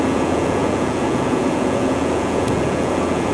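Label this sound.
car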